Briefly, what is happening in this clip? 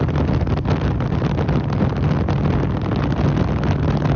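Motorcycle engine running at highway speed, with heavy wind noise on the microphone as the bike cruises.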